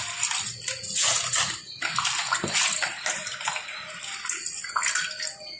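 Soaked rice being tipped from a bowl into a steel mesh strainer to drain: a series of faint, short wet splashes and trickles as the grains and water go in, with a hand pressing the wet rice near the end.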